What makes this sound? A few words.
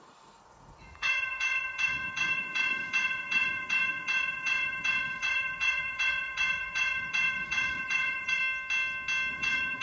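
train horn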